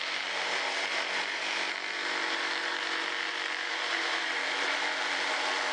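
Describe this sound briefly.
A loud electric motor running steadily with a strong hiss over a low hum.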